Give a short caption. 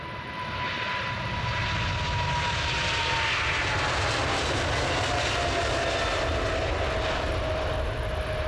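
Departing widebody jet airliner on its takeoff climb, its engines growing steadily louder as it approaches until they are a loud roar. As it passes, the high whine of the engine fans slides down in pitch.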